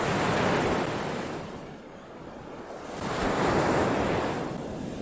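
Recorded ocean surf: waves washing onto a shore in two swells, the first cresting about half a second in, a lull, then a second around three and a half seconds in.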